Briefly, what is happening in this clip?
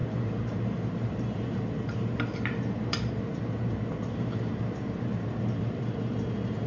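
Steady hum of a running wall air conditioner.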